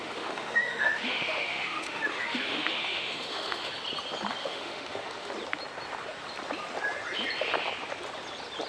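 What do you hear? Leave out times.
Lakeside nature ambience: small birds chirping in several short bursts over a steady wash of lapping water.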